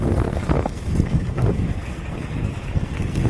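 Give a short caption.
Electric mountain bike riding down a dirt trail: wind rushing over the action camera's microphone and tyres rumbling over the ground, with frequent knocks and rattles as the bike goes over bumps.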